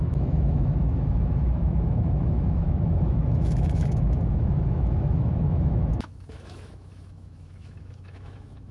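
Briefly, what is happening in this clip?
Car cabin noise while driving: a loud, steady low road rumble.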